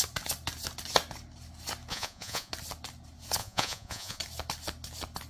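A deck of cards being shuffled by hand, with quick, irregular slaps and riffles of the cards and a couple of short pauses.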